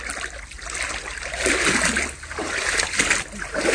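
Shallow stream water splashing and sloshing around the legs of a person wading through it, with two slow splashing steps about two seconds apart.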